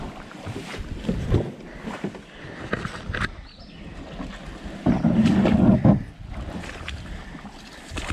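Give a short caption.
A loaded canoe being waded and dragged up a shallow, grassy creek: irregular splashing and sloshing from steps in the water, and the hull brushing through reeds and muck.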